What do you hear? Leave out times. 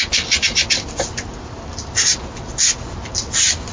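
Fine-grit sandpaper rubbed in short, gentle strokes along the edge of a small plastic model part, a faint dry scratching with each stroke, some strokes coming in quick runs. It is smoothing off the scratches left by the coarser 400 grit.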